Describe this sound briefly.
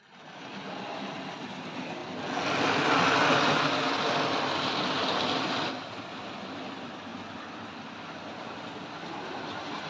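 Tri-ang Railways model trains running along the layout's track into the station: a steady rolling whirr from the locomotives and wheels on the rails.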